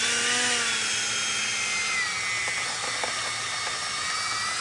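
90 mm electric ducted fan of a Freewing F-16 model jet at takeoff power: a steady high whine whose pitch bends during the first second or so, then holds steady.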